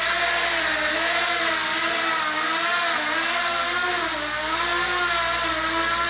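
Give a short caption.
ROA Parkour 280 racing quadcopter's motors and propellers whining in flight.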